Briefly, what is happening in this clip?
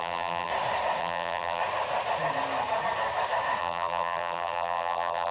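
HO-scale model freight train running on the layout track: a steady rolling noise of wheels on rail that grows a little louder as the train passes.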